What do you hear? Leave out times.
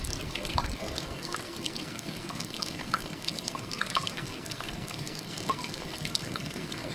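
Shallow stream trickling over stones and leaf litter, faint and steady with many small bubbling clicks.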